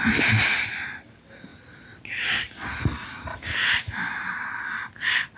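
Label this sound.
breathing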